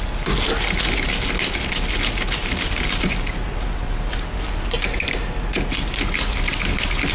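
Socket wrench on an extension undoing an M8 bolt on a motorcycle engine's inner alternator casing: light, irregular metallic clicks and ticks, a little denser in the second half.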